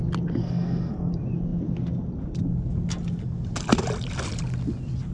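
A splash in the lake water beside the boat about four seconds in, over a steady low hum.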